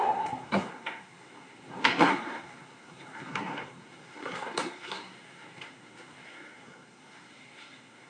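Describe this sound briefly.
A small microphone being swallowed on its cable: scattered throat noises, gulps and gagging, with irregular sharp clicks and knocks from the microphone and its cable.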